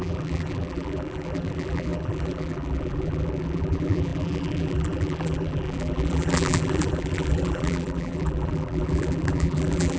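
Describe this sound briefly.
Inside a moving bus: steady low engine and road rumble, with occasional short clicks and rattles.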